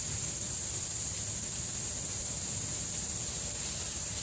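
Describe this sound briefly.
Crickets chirring in a steady, unbroken high-pitched trill.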